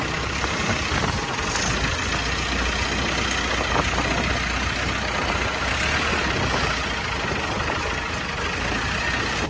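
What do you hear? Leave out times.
Long-tail boat engine running under way, with the rush of water and wind.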